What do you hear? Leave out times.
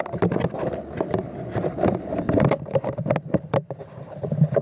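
Irregular clicks, knocks and rustle of footsteps and jostling gear picked up close by a body-worn camera as a paintball player walks, over a low steady hum.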